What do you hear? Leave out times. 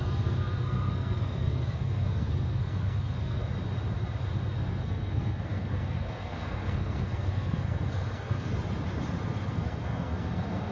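Freight train of tank cars rolling past: a steady rumble and rattle of steel wheels on rail.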